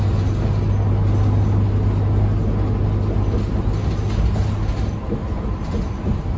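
Diesel transit bus, a New Flyer XD40, heard from inside while driving: a loud road-and-engine roar with a steady low engine drone that drops away about five and a half seconds in.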